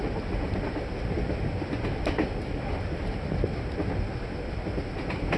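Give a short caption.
Passenger train running along the track: a steady rumble of wheels and carriage, with scattered sharp clicks and knocks at irregular intervals.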